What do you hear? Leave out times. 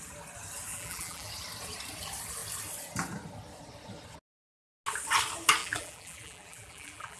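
Crab pieces frying in a wok with a steady sizzle.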